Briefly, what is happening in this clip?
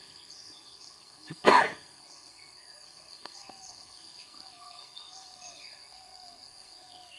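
Insects droning steadily in several even high tones, with many short chirping calls scattered through.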